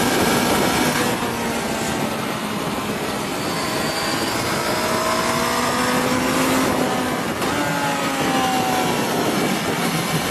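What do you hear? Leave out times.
Suzuki Bandit 600's inline-four engine pulling the bike two-up through a run of bends, heard over a steady rush of wind and road noise.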